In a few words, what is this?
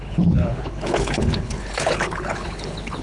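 fish splashing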